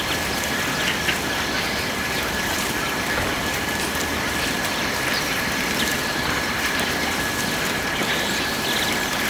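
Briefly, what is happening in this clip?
Fieldfares calling.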